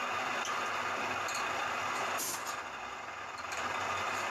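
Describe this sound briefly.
Vertical milling machine running as aluminium pneumatic cylinder tubes are faced square at their ends, one after another.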